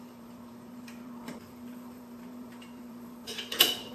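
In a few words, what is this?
kitchen appliance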